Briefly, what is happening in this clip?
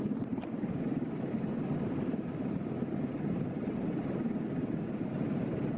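Turbine helicopter running on the ground.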